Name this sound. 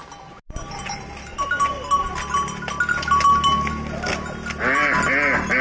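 goat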